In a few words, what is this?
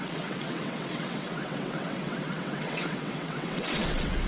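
fishing rod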